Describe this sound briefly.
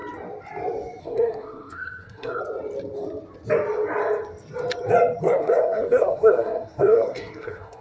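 Dogs barking repeatedly in shelter kennels.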